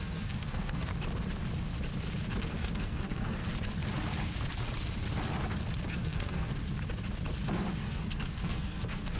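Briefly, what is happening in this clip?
Wind buffeting a GoPro's microphone in a steady low rumble as a mountain bike rolls along a trail, with tyres crackling over dry fallen leaves.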